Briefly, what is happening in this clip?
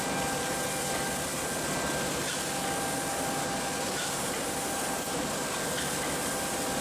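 Industrial bread production line running: conveyors and an automatic bread-bagging machine make a loud, steady mechanical din with a steady whine through it.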